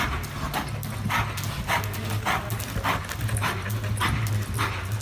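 A horse loping on soft arena dirt: the rhythmic sound of its stride, a soft pulse repeating evenly nearly twice a second.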